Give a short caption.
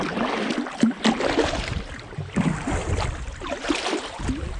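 Kayak paddle strokes splashing and water lapping against a sea kayak's hull, irregular and uneven.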